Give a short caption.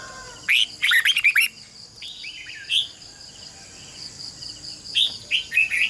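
Red-whiskered bulbul singing.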